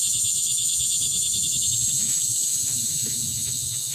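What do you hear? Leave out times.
Outdoor summer insect chorus: a high, continuous, finely pulsing buzz of many insects, its level dropping and coming back abruptly a few times.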